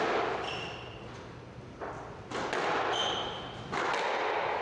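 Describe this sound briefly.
Squash rallies.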